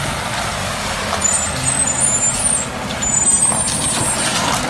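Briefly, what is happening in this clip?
Freightliner M2 106 rear-loader garbage truck's diesel engine revving up and easing off as the truck moves between stops, with air-brake hisses.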